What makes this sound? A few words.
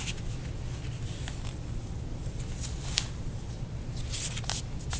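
hands on clothing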